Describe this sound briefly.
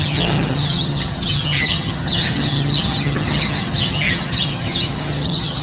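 Outdoor ambience with many small birds chirping in quick short calls, over a faint steady low background hum.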